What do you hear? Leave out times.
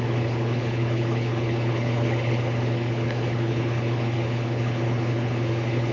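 Old Fasco wall-mounted electric room heater's fan running, a steady low electrical hum over a rush of air.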